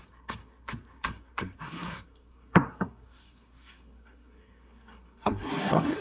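Chef's knife dicing a shallot on a plastic cutting board: quick even chops, about three a second, then a scrape and one harder knock about three seconds in. Near the end the blade and hand sweep the diced shallot across the board with a scraping rush.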